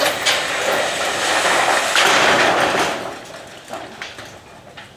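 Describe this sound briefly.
Old corrugated metal roofing sheets being pried off and dragged across a roof: repeated hammer knocks and clatter, with two long stretches of sheet metal scraping and rattling.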